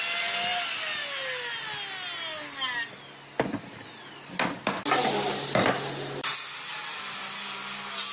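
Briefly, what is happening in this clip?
About ten sharp knocks of a wooden mallet on wooden frame joints.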